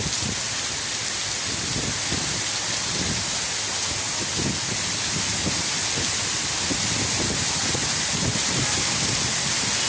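Heavy rain pouring down in a steady, loud hiss, with irregular low rumbling underneath. The sound cuts out suddenly near the end.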